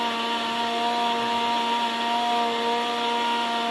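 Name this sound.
blender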